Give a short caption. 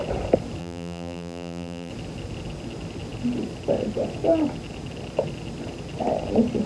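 Plastic knocks and clicks from a Bright Starts baby swing's seat being handled and fitted onto its frame.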